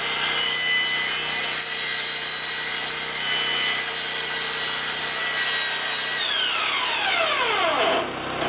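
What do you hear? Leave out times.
Corded circular saw cutting through a corrugated metal roof panel to make the opening for a wood stove's chimney pipe, a steady high scraping run.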